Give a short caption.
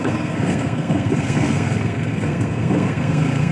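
A heavy curved cleaver chopping fish on a wooden log block.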